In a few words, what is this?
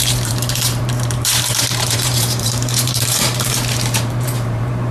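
card pack wrapper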